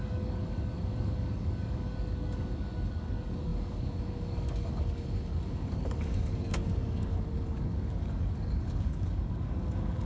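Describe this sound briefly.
Airbus A321 cabin noise over the wing during the landing roll and turn-off, spoilers raised: a steady loud rumble from the engines and the wheels on the concrete, with faint steady engine tones above it.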